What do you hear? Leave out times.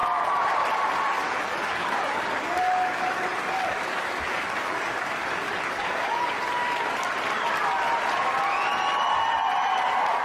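A large audience applauding steadily in a hall.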